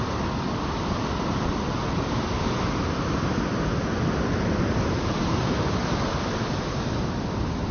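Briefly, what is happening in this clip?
Big ocean surf breaking and washing around the shallows: a steady rush of white water that swells and eases slightly as the waves come through.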